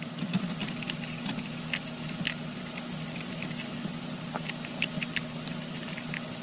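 Campbell's dwarf hamsters nibbling a millet spray: faint, irregular little clicks and crackles of seeds being gnawed and husked, over a steady low hum.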